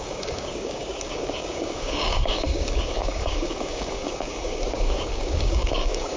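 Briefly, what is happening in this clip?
Shallow creek running over rocks.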